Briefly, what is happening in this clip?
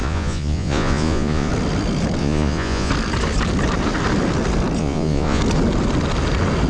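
Wind buffeting the camera microphone while a Giant Reign Advanced Pro 29 full-suspension mountain bike rolls fast over rocky dirt singletrack, with tyre noise and frequent knocks and rattles from the bike.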